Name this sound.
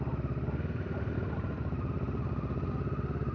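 motorcycle engine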